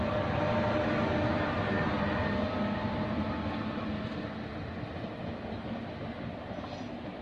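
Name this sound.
train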